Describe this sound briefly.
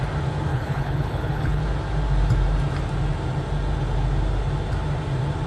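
Hot-air rework gun blowing steadily.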